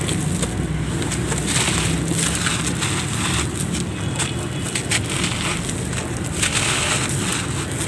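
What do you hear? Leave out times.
Dry gritty red sand-like lumps crushed and crumbled between bare hands, the grit crackling and trickling through the fingers in a continuous run of small crunches.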